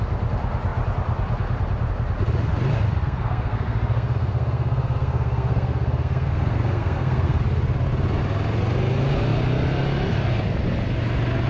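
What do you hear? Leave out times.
1994 Kawasaki Vulcan 500's parallel-twin engine running steadily while riding, heard from the handlebars.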